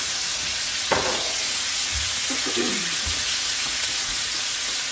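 Lamb chops sizzling steadily as they fry, one side being coated in teriyaki glaze. A single sharp knock about a second in.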